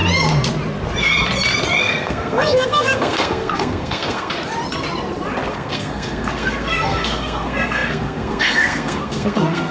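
Children's high voices calling and chattering in the street, loudest in the first few seconds and again near the end, with adult voices and a few sharp knocks.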